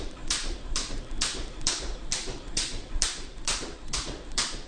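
Jump rope turning at a steady pace, a little over two turns a second, each turn a swish and slap of the rope against a wooden floor.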